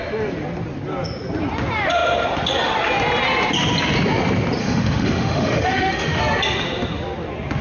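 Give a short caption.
Basketball bouncing on a hardwood gym floor during play, with players' and spectators' shouts and chatter, all echoing in a large gym.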